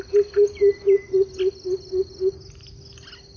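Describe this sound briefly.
Insects trilling steadily in a high, even tone.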